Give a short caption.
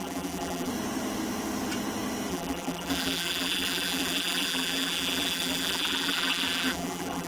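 A detail gouge cutting a spinning maple blank on a wood lathe: a steady hiss of the cut over the lathe's motor hum.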